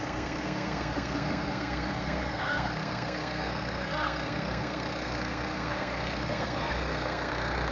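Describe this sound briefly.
Portable gasoline-engine water pumps running steadily at a constant pitch, pumping water out of a sunken shrimp boat's hull, with faint voices in the background.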